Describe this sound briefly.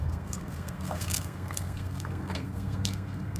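Parrots' beaks clicking and crunching on plastic Lego bricks.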